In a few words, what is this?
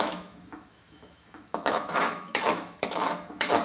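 spoon and pan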